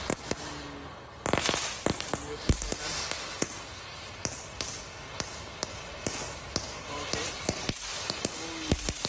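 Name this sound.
firework fountain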